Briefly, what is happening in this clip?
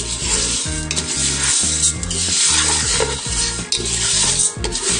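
Raw split moong dal being stirred and roasted in a nonstick pan with a wooden spatula. The grains rustle and scrape against the pan in repeated sweeps.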